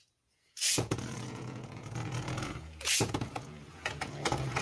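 Two Hasbro Beyblade Burst spinning tops launched into a plastic stadium about a second in, then whirring as they spin across the plastic floor, with sharp clacks as they strike each other and the walls, the loudest about three seconds in.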